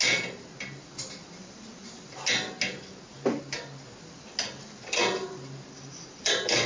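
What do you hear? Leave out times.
Metal sliding bolt latch and wire door of a cage clicking and rattling as a cat paws at the latch, trying to work it open. The clinks come irregularly.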